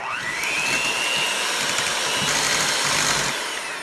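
Electric hand mixer switched on, its beaters whisking raw eggs in a ceramic bowl: the motor whine rises in pitch as it spins up, runs steadily, then eases off near the end.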